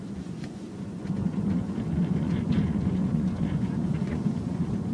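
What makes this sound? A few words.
car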